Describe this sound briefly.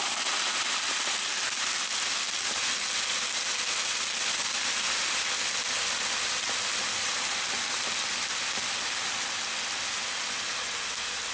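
Onion slices frying in a nonstick pan with a steady, light sizzle.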